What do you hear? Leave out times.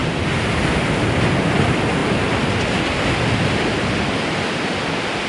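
Ocean surf breaking and washing onto a sandy beach, a steady rush of noise mixed with wind.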